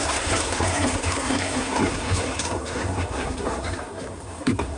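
Water poured from an electric kettle into a non-stick karahi, splashing into the pan. The pour thins out about halfway through, and a single knock comes near the end.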